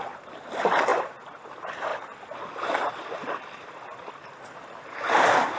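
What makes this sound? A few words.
water lapping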